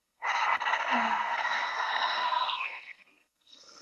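One long breath out, about two and a half seconds, heard as a steady breathy hiss with no voice in it.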